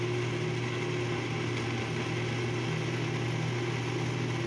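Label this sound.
blender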